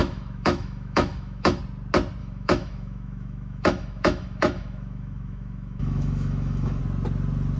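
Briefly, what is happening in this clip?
Hammer driving nails into the timber rafter framing of a porch roof.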